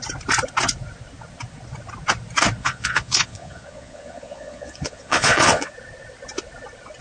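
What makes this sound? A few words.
screwdriver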